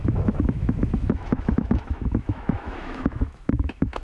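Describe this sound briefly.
Mountain bike ridden fast down a dirt singletrack: wind buffeting the microphone over the rumble of the tyres, with the bike rattling and clicking over bumps.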